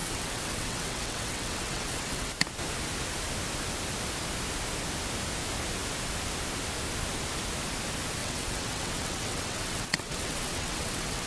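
Steady static hiss with two short, sharp clicks, one about two seconds in and one near ten seconds in.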